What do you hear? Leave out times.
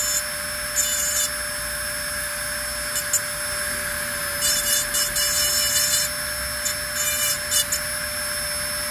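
Dental lab handpiece running with a steady whine while its bur grinds the occlusal grooves of a porcelain upper-molar crown. The cutting comes in short, irregular strokes, with a couple of brief pauses.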